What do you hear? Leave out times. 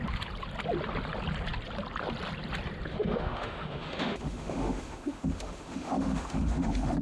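Kayaks being paddled down a small river: paddle strokes, splashing and rippling water.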